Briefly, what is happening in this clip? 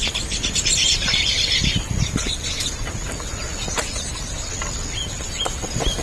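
Birds calling.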